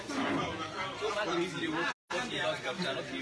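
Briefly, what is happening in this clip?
Several people talking at once, indistinct overlapping chatter with no single clear speaker.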